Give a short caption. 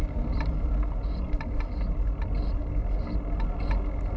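Wind buffeting the microphone of a handlebar-mounted camera, with tyre noise on a concrete road, as an e-bike rides at speed: a loud, steady low rumble.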